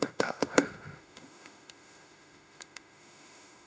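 Quick fingertip taps on a tablet's glass touchscreen, about four in the first second at a steady beat over a counting voice, then they stop. The rest is near-silent room tone with a couple of faint clicks.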